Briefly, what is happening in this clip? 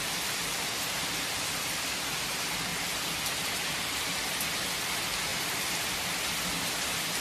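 Steady rain falling: an even, soft hiss that does not change.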